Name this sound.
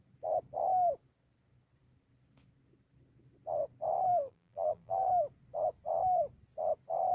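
dove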